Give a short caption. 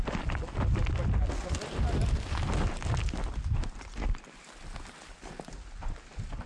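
Footsteps on loose gravel and stones, someone walking downhill in irregular steps.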